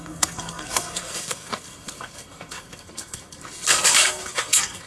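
Tent being pitched: three sharp knocks about half a second apart in the first second, then a loud rustle of tent canvas about four seconds in, with faint voices behind.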